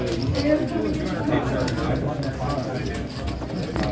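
Indistinct murmur of several voices talking over one another around a poker table, with light clicking of casino chips.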